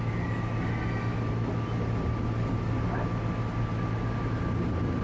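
Interior noise of a UP Express diesel multiple-unit train running along the line: a steady low rumble with a thin, steady whine over it.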